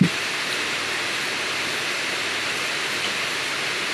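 A single short mouse click just after the start, then only a faint steady hiss of room tone.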